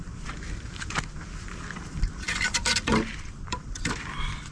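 Scattered light clicks, clinks and knocks of small hard objects being handled, with a short falling squeak about two and a half seconds in.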